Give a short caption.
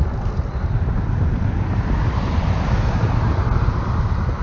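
Wind buffeting the microphone of a camera riding on a moving recumbent trike: a steady, fluttering low rumble mixed with the hiss of road noise. It cuts in abruptly.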